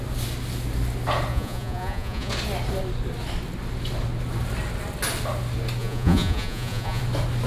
南寮市場, Hsinchu City - small traditional market
small traditional market, vendors peddling, housewives bargaining, and girls gossiping